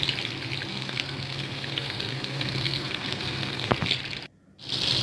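Marinated fish pieces deep-frying in hot oil in a pan, a steady sizzle full of fine crackles. Near the end the sound cuts out for a moment, then the sizzle comes back louder.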